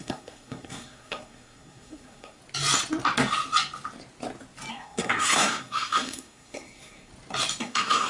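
Cardboard jigsaw puzzle pieces being picked up, slid and tapped down on a wooden table: light, scattered clicks and scrapes, sparse at first and coming in busier clusters from about two and a half seconds in.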